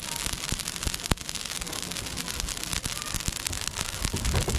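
Fish fillets grilling in wire baskets over hot charcoal: a steady sizzle with many sharp crackles and pops from the coals. A brief low rumble comes near the end.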